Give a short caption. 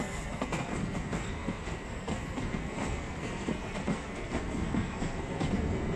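Passenger coaches of a moving train running along the track, heard from an open coach door: a steady rumble and rattle of the wheels with irregular clickety-clack over the rail joints, getting a little louder as it goes.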